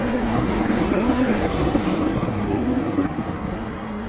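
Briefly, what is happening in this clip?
SNCB class 13 electric locomotive and I11 coaches rolling slowly past at close range, a steady rumble of wheels and running gear with a faint steady hum.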